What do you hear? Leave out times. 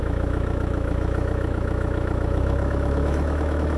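Ferrari Cromo K60 AR Rev compact tractor's engine running steadily at low speed, heard from the driver's seat.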